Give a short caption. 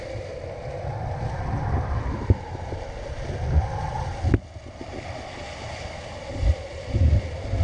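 Wind buffeting an action camera's microphone while a kiteboard planes over choppy water, with rushing water and spray. Low rumbling gusts come and go, with a few sharp knocks along the way.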